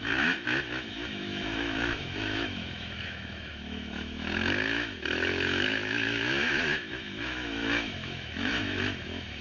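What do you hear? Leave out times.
Racing ATV engine revving up and falling back again and again as it is ridden hard along a rough dirt trail, with repeated knocks and rattles from the machine jolting over the ground.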